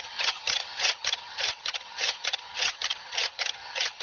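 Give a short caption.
Nerf Elite Stockade flywheel blaster being fired in quick succession.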